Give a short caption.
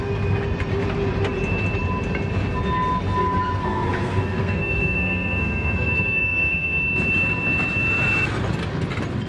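Freight train tank cars rolling past on steel wheels, a steady rumble and clatter from the wheels on the rails, with high-pitched wheel squeal whining on and off several times.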